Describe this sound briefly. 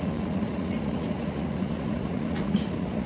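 The Caterpillar C13 ACERT diesel engine of a NABI 40-foot transit bus, heard from the rear seats inside the bus, running at a steady pitch.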